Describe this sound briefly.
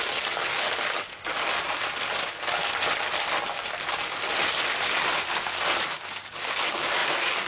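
Thin plastic packaging crinkling and crackling as it is handled and unwrapped.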